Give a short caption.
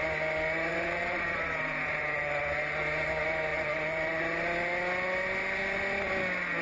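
Racing kart engine heard from on board the kart.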